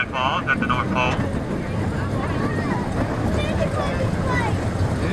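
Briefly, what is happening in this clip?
Park tour train running, a steady low engine hum under indistinct voices of passengers.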